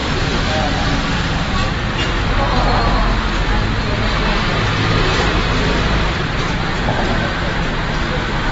Boguan Rd., North Dist., Taichung City - At the junction of the snack bar
At the junction of the snack bar, Traffic sound
22 March 2017, 13:53